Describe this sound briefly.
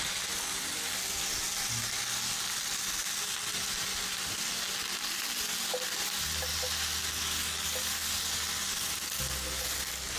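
Vegetables and kale sizzling in a hot skillet as they are stirred with a silicone spatula, a steady frying hiss with a few light clicks of the spatula against the pan.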